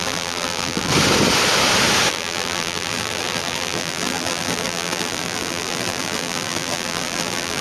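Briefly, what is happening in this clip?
Cheonjiyeon Falls plunging into its pool: a loud, steady rush of falling water.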